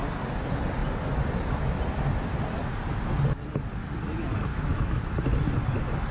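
Outdoor background: a steady low rumble, with a small bird chirping in short high notes about once a second. The sound breaks off briefly about three and a half seconds in.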